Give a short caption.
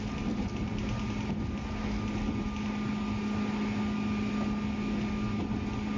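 103 series electric train running at a steady speed: the MT55A traction motors and gears give a steady hum over low wheel-and-rail rumble.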